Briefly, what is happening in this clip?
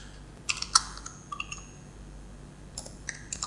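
Computer keyboard keys clacking as a command is typed, in quick runs of keystrokes with short pauses between them.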